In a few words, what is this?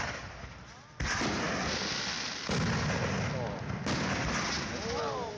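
fireworks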